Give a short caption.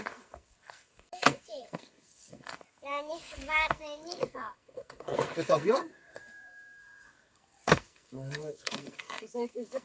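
People talking, a child's voice among them, in untranscribed speech. Three sharp single knocks fall between the stretches of talk: a long-handled shovel striking stony ground.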